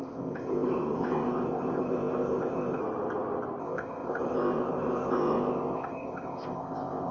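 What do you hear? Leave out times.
Radio-controlled model motor grader driving across carpet: its electric drive motor and gears whirring steadily.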